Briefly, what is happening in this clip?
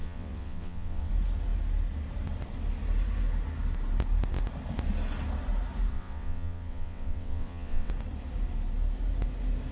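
Street traffic going by, a steady low rumble.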